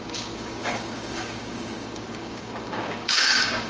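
Torch-heated threaded plug being worked off a Beretta 391 shotgun's magazine tube by hand. There are a few faint clicks, then a sudden loud burst a little over three seconds in as the plug lets go under the tube's spring tension.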